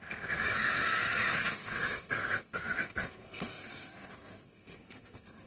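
Goats fighting: a harsh, raspy animal call for the first few seconds, then a single sharp clack about three and a half seconds in, as when the horns strike.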